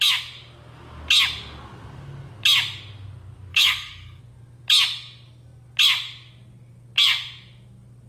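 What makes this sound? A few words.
shrike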